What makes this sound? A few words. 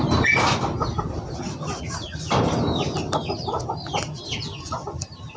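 rooster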